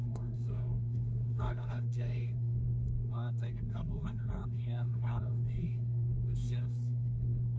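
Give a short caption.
Cammed Hemi V8 of a Ram truck idling, heard inside the cab as a steady low drone.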